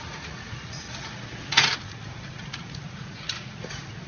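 Light clicks and clinks of food preparation on a stainless steel counter, with one louder, sharper clack a little under two seconds in and a few softer ticks later, over a steady low hum.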